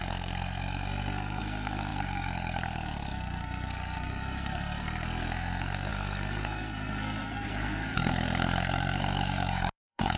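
Massey Ferguson 290 tractor's diesel engine running under load as the tractor churns through a flooded paddy on cage wheels. The engine note rises and falls as it pulls. The sound changes abruptly about two-thirds of the way through and cuts out very briefly near the end.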